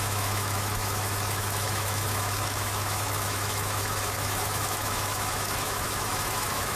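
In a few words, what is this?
hum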